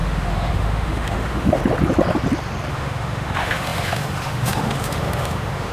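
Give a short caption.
Water running and splashing, with several louder splashes, over a steady low hum.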